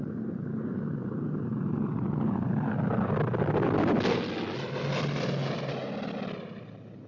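Piston engines of a three-engined propeller plane, a Junkers Ju 52 trimotor, droning. The drone builds to a peak as the plane passes overhead about halfway through and fades away near the end.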